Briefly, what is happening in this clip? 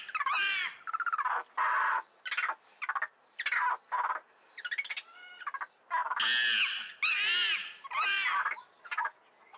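A primate giving a run of loud, shrill calls, each one rising and falling in pitch.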